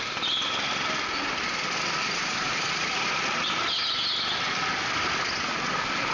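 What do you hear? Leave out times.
Go-kart engines, twin Honda GX200 single-cylinder four-strokes, running hard in a steady high drone heard from aboard the kart. Short high tyre squeals come several times as the karts slide through corners on the smooth floor.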